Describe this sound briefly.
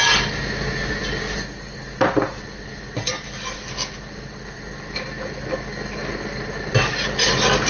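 A large kitchen knife scraping and knocking on a wooden cutting board as chopped onion is gathered up and pushed into a bowl. The scrapes come in short bursts.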